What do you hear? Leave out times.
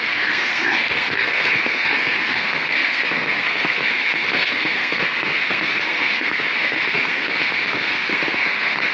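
Steady hiss of running and splashing water.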